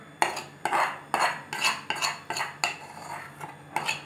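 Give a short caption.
Metal spoon scraping and knocking against a metal pan and steel plate while scooping out and spreading thick burfi mixture.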